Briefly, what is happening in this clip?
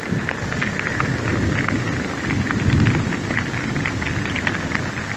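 Rain falling on grass and fallen leaves: a steady patter with many separate drop ticks.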